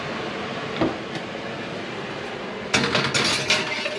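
An electric oven door is opened with a click about a second in. About 3 s in comes a burst of rattling and knocking from the metal oven rack and the glass baking dish on it. A steady hiss underlies it all.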